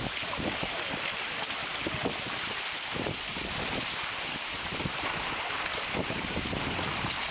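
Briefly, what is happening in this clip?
Steady wind noise on the microphone, with water rushing along the hulls of a Stiletto sailing catamaran under way. The low end rises and falls unevenly with the gusts.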